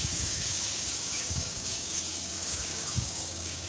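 Water from a hose spraying and splashing onto a motorcycle: a steady hiss with irregular low rumbling underneath.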